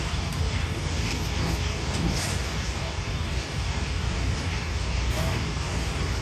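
Semi truck's diesel engine running as the tractor moves slowly into position, a steady low rumble.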